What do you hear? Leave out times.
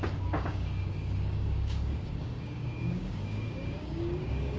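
Interior of an old Volvo city bus under way: the engine and drivetrain run with a steady low rumble and a whine that rises and falls in pitch.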